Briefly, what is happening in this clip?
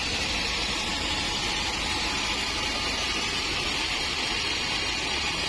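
Sawmill band saw running steadily as its blade cuts lengthwise through a teak log.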